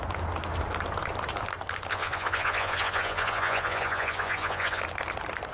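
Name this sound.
applause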